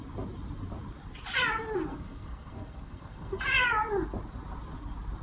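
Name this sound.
cat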